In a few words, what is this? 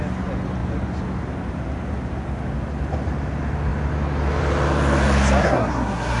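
engine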